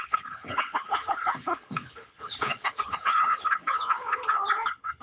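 A flock of chickens calling over one another in many short, quick calls, with one longer drawn-out call from about three seconds in.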